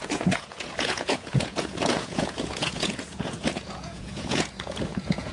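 Wrapping paper crinkling and tearing in quick, irregular crackles as a dog rips it off a gift with its mouth.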